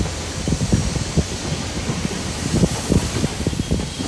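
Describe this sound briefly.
A slow-moving cut of empty tank cars rolling through yard switches: steel wheels knock and clack over rail joints and frogs.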